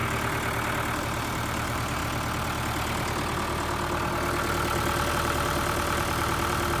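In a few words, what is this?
tractor engine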